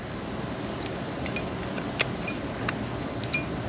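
A few faint, scattered clicks as a broken metal honeycomb jet-ski exhaust filter is picked up and handled, over a low, steady background.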